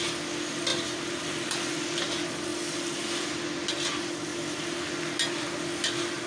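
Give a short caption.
Flat noodles and vegetables sizzling in a steel wok as they are stir-fried, with the spatula scraping and clicking against the wok at irregular moments throughout. A steady low hum runs underneath.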